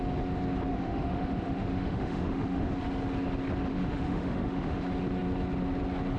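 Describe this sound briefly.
Boat motor running under way.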